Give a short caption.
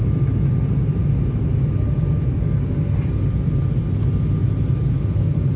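Jet airliner cabin noise on the descent to landing.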